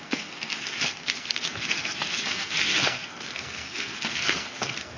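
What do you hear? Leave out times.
Thin HDPE plastic wrapping crinkling and rustling as it is handled and pulled off an air conditioner's indoor unit.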